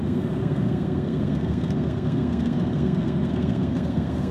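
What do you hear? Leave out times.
A car driving at motorway speed, heard from inside the cabin: a steady drone of engine and road noise.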